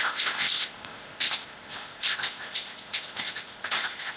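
Tabby cat pawing and scratching at a small white object on a wooden furniture top: an irregular run of short, scratchy rustles.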